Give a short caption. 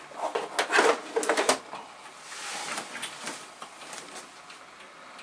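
Objects being handled and moved about on a table: scattered light clicks and knocks at irregular intervals.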